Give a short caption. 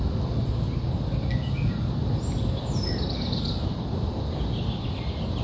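Scattered short bird chirps and calls, faint, over a low steady background rumble.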